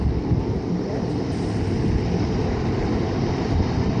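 Zeppelin NT airship's propeller engines running steadily, a loud, even drone.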